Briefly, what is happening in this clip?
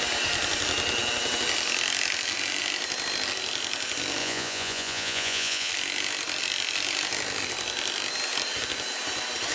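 Electric mixer running steadily at speed, beating an egg into cheesecake batter.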